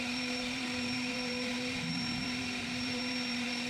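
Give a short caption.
CNC router spindle running at a steady pitch with a constant whine, its small straight bit routing grooves into a solid wood door panel.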